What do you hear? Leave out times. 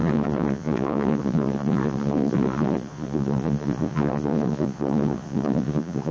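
Strong, gusty wind buffeting the camera microphone, a loud rumbling rush that rises and falls with the gusts.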